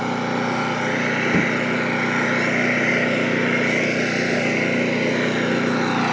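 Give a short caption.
Open-frame portable generator engine running steadily.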